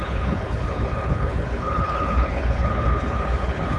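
A backup alarm beeping at one steady pitch, about one long beep a second, over the low rumble of a diesel locomotive engine, the EMD GP7.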